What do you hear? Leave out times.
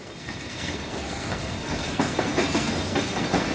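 Freight train cars rolling past close by: a steady rumble and clatter of wheels on the rails.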